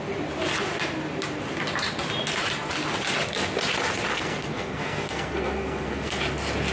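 Brown paper mailer envelope crinkling and rustling with irregular sharp crackles as it is handled and opened by hand. A low hum comes in past the middle.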